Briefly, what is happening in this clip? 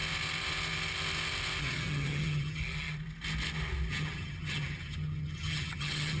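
Demolition derby pickup's engine running hard, heard from inside the stripped cab.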